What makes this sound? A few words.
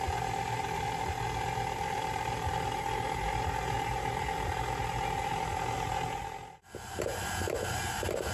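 stand mixer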